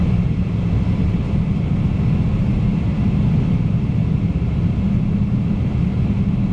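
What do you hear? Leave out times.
Boeing 767-300ER's takeoff roll heard from inside the cockpit: a steady low rumble of the engines at takeoff power and the wheels on the runway.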